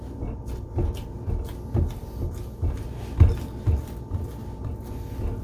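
Hands pressing and patting oiled pizza dough flat on a pizza pan: a few soft, dull thumps about a second apart, the strongest about three and a half seconds in.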